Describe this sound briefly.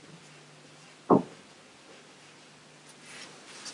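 Marker pen squeaking on a whiteboard in two short strokes.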